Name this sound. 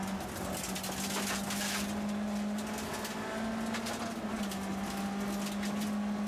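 rally car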